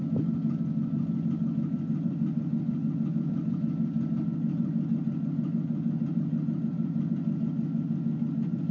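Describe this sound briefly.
A 1975 Chevrolet grain truck's engine idling steadily while the raised dump box is lowered, with a thin steady whine above the engine note.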